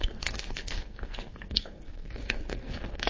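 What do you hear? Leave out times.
Close-miked chewing and crunching of cooked crab and shellfish legs, the thin shells cracking between the teeth.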